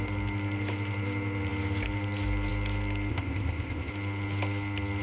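Continuous band sealer running as plastic bags of soybeans pass through to be sealed: a steady motor hum and drone, with a few faint clicks.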